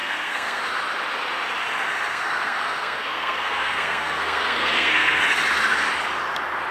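Steady outdoor rushing noise with a distant engine hum that swells to its loudest about four and a half to five and a half seconds in and then fades; a single faint click near the end.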